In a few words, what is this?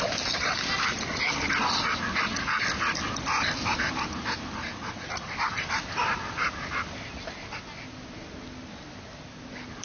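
dog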